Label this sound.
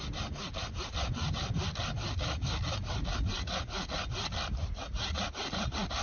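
hand saw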